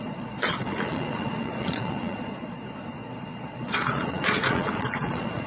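Kittens batting the balls around a plastic tiered ball-track cat toy: two bursts of jangling rattle, a short one about half a second in and a longer one about three and a half seconds in, then a single dull thump near the end.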